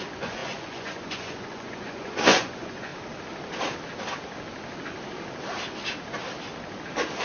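Wide flat brush scrubbing oil paint onto a canvas: short scratchy strokes at uneven intervals, the loudest about two seconds in.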